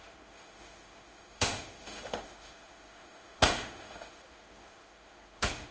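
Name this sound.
impacts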